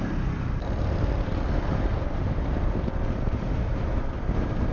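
Honda ADV160 single-cylinder scooter riding at about 70 km/h: a steady rush of wind buffeting the microphone over the engine and tyre noise.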